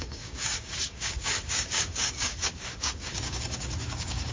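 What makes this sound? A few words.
wheel brush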